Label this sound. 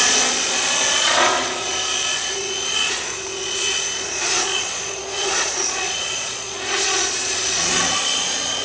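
model helicopter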